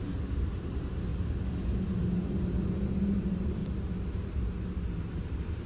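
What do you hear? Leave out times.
Passenger train cabin interior while running: a steady low rumble of the wheels on the track.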